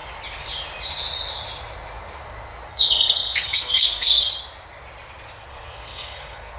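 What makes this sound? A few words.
bird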